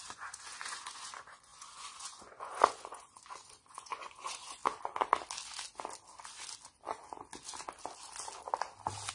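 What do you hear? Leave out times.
Foam-bead slime crackling and popping as fingers press and squeeze a heap of foam beads.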